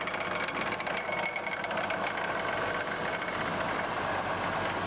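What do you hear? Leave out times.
Diesel engine of a 1990 Case IH 7130 Magnum tractor idling steadily.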